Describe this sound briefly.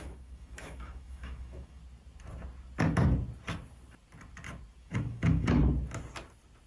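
Handling noise from wiring work: irregular knocks and clicks as wire connectors are plugged together and crimped spade connectors are pushed onto the terminals of metal-cased bridge rectifiers resting on a wooden board.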